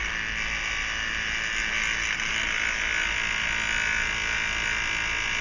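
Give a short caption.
Electric fan running with a steady whir.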